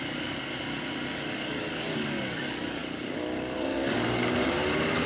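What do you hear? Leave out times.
Polaris Sportsman 570 ATV's single-cylinder engine idling.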